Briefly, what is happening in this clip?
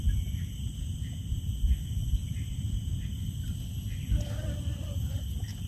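Outdoor natural ambience: a steady high-pitched insect drone over a low rumble.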